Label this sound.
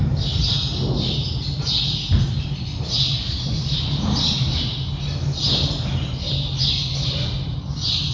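bird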